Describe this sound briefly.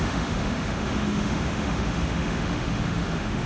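Road traffic noise, with a van driving past close by.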